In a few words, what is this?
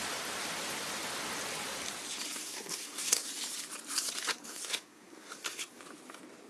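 paper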